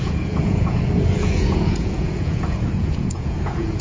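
Steady low rumble of street traffic, motorbikes and cars passing, with a few faint clicks of metal tongs on the grill.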